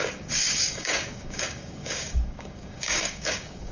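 Hand-twisted pepper mill grinding in a run of short gritty strokes, one for each twist of the top, about two a second, with a pause midway.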